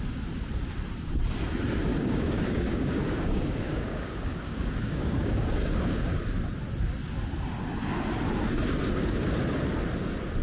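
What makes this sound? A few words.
ocean waves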